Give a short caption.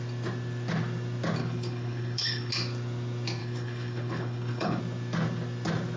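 Scattered sharp metal clicks and taps of a wrench working the chuck bolts on a lathe chuck as they are tightened to torque, about eight in all, over a steady electrical hum.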